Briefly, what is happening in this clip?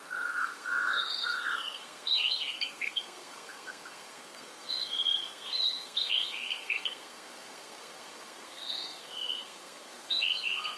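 Songbirds singing in a forest.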